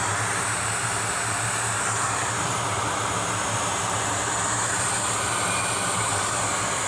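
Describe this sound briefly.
Microsoldering bench equipment running steadily, most likely a hot air rework station blowing: an even rush of air over a constant low fan hum.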